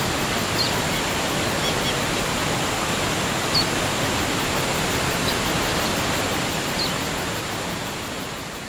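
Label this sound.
waterfall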